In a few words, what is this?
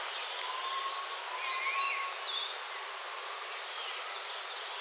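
redstart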